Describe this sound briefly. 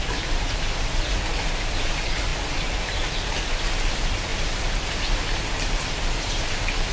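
Steady light rain falling, an even hiss sprinkled with many small ticks of drops striking surfaces.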